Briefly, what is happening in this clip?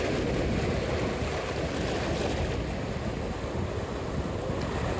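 Ocean surf, waves breaking and washing in as a steady rushing noise.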